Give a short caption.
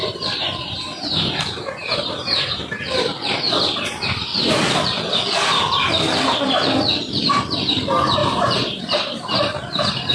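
Chickens clucking, over a steady run of quick high chirps.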